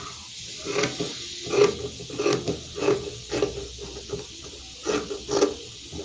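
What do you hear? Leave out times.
Tailor's scissors cutting through folded cloth.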